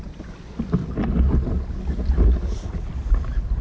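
Wind buffeting the microphone with a low rumble, over water lapping and sloshing around a kayak.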